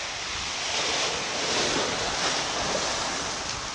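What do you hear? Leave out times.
Surf washing against the rocks of an inlet jetty.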